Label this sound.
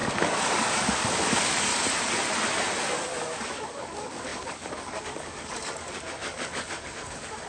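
pouring feed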